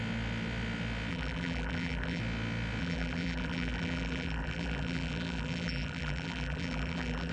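Refrigeration vacuum pump running steadily, a low hum with an even throb. A short high beep about six seconds in.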